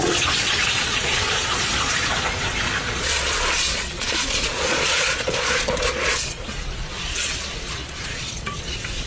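Wet sticky rice grains poured from a bowl into an aluminium pot and then worked by hand: a knock as the bowl meets the pot, then a dense, grainy rustle with sharp little clicks, dying down over the last few seconds.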